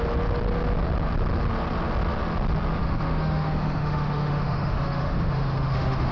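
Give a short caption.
Motorcycle engine running while riding at road speed, its pitch rising and falling several times as the rider accelerates and eases off. Heavy wind noise on the microphone runs under it.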